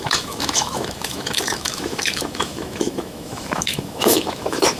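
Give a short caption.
Close-miked eating sounds of a person biting and chewing red-braised pork belly.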